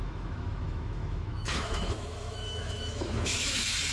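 Passenger train standing at a platform with its doors opening: a steady low hum from the train, a sudden clunk of the door mechanism a little under two seconds in, then a loud hiss of air lasting about a second near the end.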